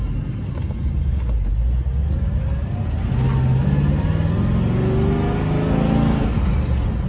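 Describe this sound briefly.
1965 Pontiac Catalina 2+2's V8 engine heard from inside the cabin as the car drives and accelerates.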